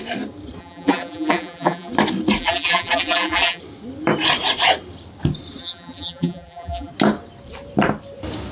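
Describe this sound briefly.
Close-up food-handling sounds: a spoon working through thick sauce in a metal pot.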